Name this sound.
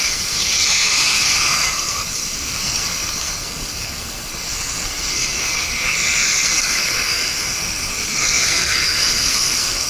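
skis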